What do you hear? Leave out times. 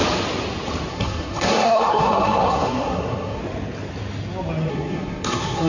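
Badminton rackets striking a shuttlecock in a rally.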